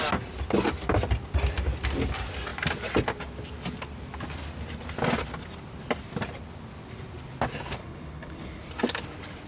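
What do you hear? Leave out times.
A handheld power saw's motor whining at a steady pitch.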